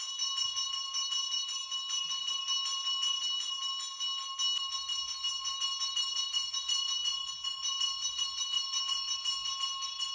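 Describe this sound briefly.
Brass temple bell rung continuously and rapidly during the aarti lamp offering of a puja, its clear ringing tones sustained without a break.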